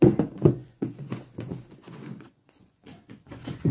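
Handling noise: a sneaker being set on and shifted about its cardboard shoebox, a string of irregular knocks and taps, the loudest just after the start.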